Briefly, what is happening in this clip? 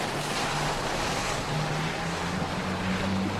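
Wind buffeting the microphone and water rushing and splashing past the hull of a sailing yacht under way, heeled over in choppy sea.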